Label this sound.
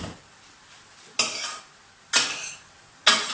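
spoon and pot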